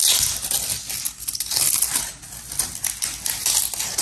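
A small rolled fabric mounting strap being unrolled and handled in the fingers: a short rasping rip just after the start, then light rustling and small clicks.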